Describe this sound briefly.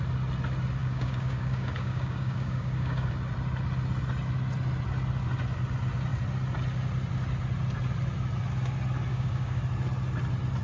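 A John Deere tractor's diesel engine running steadily under load while it drives a muck spreader.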